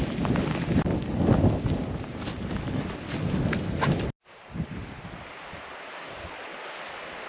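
Wind buffeting the microphone, with rustling and small knocks, that cuts off suddenly a little past halfway and gives way to a fainter, steady wind hiss.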